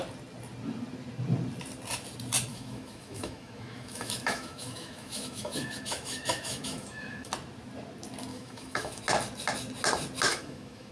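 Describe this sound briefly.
A steel knife cutting through a bread omelette, its blade scraping and tapping on the plate beneath in scattered sharp clicks.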